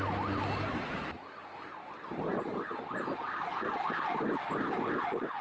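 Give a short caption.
A police siren yelping.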